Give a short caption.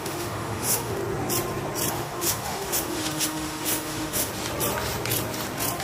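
Scissors snipping through printed fabric along paper pattern pieces.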